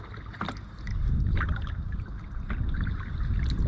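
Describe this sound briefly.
Paddle strokes dipping and splashing beside an Oru Beach LT folding kayak, with water lapping at the hull.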